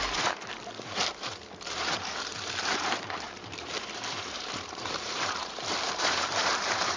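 Thin plastic food-prep gloves crinkling and rustling as gloved hands toss and squeeze salted cabbage with kimchi seasoning in a stainless steel bowl: a continuous, irregular rustle.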